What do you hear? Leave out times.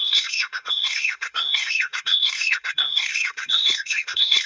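Grey francolin calling.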